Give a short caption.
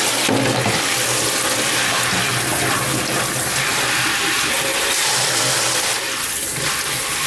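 Kitchen tap running in a steady stream into a stainless steel sink, splashing over bunashimeji mushrooms in a plastic colander as they are rinsed, with a couple of brief knocks.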